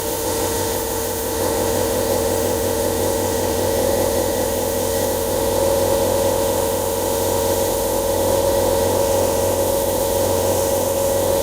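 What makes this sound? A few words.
spray gun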